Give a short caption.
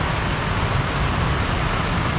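Steady rain and wind of a severe tropical storm, an even hiss with gusty low rumble of wind buffeting the microphone.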